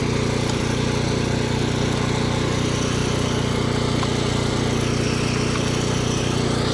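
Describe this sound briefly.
Small petrol generator engine running steadily at constant speed, a continuous even drone that powers the pipe-welding equipment.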